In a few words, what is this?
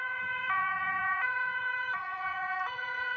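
ambulance siren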